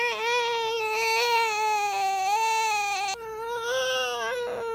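A baby crying: one long wail of about three seconds that breaks off, then a second, shorter wail.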